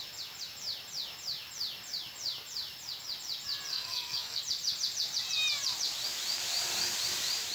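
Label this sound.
animal call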